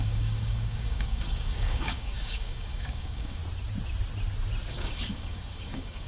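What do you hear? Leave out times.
Insects trilling steadily and high.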